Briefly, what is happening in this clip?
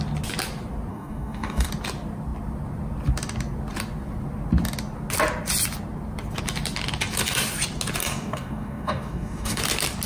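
Small frosted plastic cookie bags crinkling and rustling in the hands as cookies are slipped in and the bags are handled, in irregular crisp bursts.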